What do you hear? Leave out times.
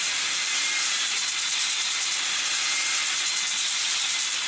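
A short aerosol spray of WD-40 into the cylinder.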